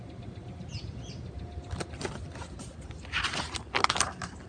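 Paper rustling as a picture book's pages are handled and turned, in a few quick bursts over the last second and a half, with a faint bird chirping about a second in.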